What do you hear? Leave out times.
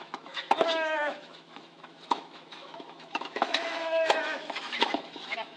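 Tennis points on a clay court: sharp racket-on-ball strikes and ball bounces at irregular intervals, with several short, pitched vocal cries from the players on their shots.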